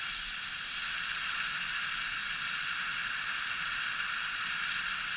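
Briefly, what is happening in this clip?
Paragliding variometer sounding a continuous high climb tone in a strong thermal, with wind rushing over the microphone.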